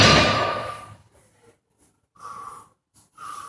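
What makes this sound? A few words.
barbell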